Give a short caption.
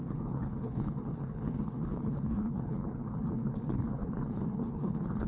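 Wind buffeting the microphone of a camera riding on a road bicycle at speed: a loud, steady low rumble with a fine crackle of small bumps from the rough tarmac.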